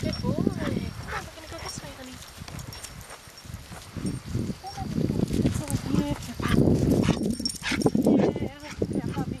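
A dog vocalizing: a short rising-and-falling call about half a second in and a high whine near the end, over loud rumbling bursts on the microphone.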